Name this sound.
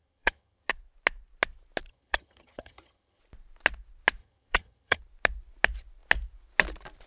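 saw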